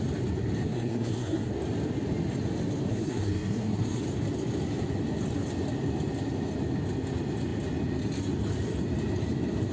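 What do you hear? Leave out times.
Freight train of high-sided open wagons rolling past close by: a loud, steady rumble of steel wheels on the rails, with a faint high squeal running under it.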